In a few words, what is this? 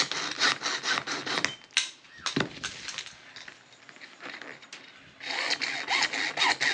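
hacksaw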